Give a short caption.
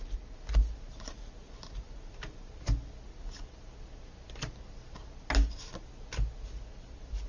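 2016 Panini Phoenix football cards being flipped through by hand, one card after another: irregular light clicks and snaps of card edges, with a few louder taps scattered through.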